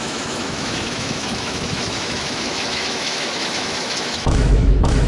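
Heavy rain pouring steadily. About four seconds in, a sudden, louder burst of deep rumbling noise starts, and near the end it is cut off by a steady high-pitched test-tone beep.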